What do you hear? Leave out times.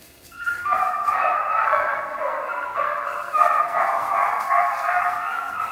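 A dog howling: one long drawn-out call with several overlapping pitches.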